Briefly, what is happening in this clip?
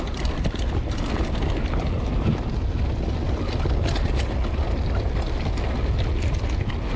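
Mountain bike rolling over a rough dirt and grass track.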